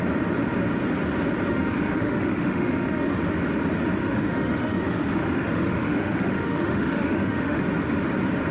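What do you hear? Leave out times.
Steady, unchanging drone of a jet airliner in flight, engine and airflow noise as heard from inside the cabin, with a few faint steady hums in it.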